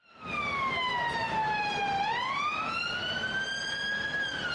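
Emergency vehicle siren wailing in slow sweeps of pitch, over traffic noise. It falls for the first two seconds, rises until near the end, then begins to fall again.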